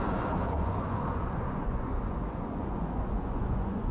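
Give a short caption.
Road traffic noise.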